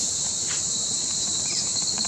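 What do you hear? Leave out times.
Insects chorusing: a steady high-pitched drone.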